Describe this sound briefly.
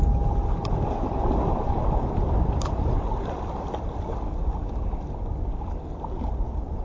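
Waves washing against the rocks of a jetty, a steady noisy wash that swells and eases, with wind rumbling on the microphone.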